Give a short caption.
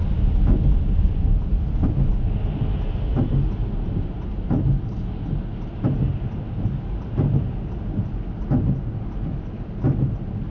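Inside an Acura MDX in the rain.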